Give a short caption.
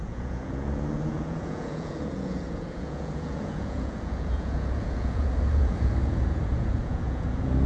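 City road traffic at a junction: a steady low rumble.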